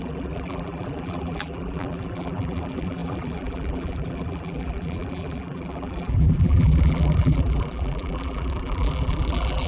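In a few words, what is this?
RC car motor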